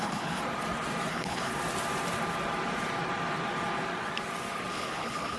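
Steady low hum and hiss of room noise, with one sharp click about a second in and a fainter tick near the end.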